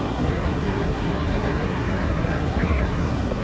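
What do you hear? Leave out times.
Low, steady rumble of an Airbus A350-941's Rolls-Royce Trent XWB engines as the jet climbs away after takeoff, heard from a distance. A few faint high chirps sound over it.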